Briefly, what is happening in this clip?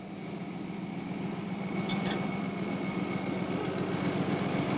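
Pickup truck engine running at low speed as the truck drives through loose ash on a dirt road, growing steadily louder as it draws close.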